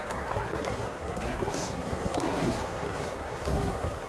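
Small mountain stream flowing over a shallow riffle: a steady rush of moving water, with a few faint ticks.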